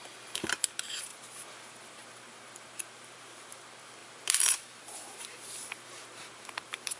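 Small clicks and knocks from a glass nail polish bottle and a plastic swatch stick being handled, with one louder short scuffing knock about four and a half seconds in. A steady low hum runs underneath.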